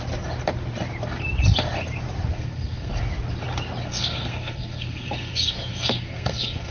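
Small birds chirping repeatedly, more often in the second half, while a cardboard box's flaps are pulled open, with a few sharp snaps of the cardboard. A steady low hum runs underneath.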